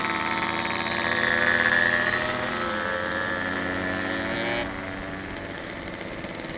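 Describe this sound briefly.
Motorcycle engine heard from on board while riding, its pitch climbing and dropping again and again as the rider accelerates, shifts and eases off.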